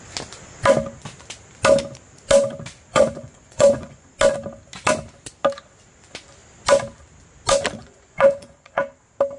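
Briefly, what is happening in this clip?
Chopping with a blade.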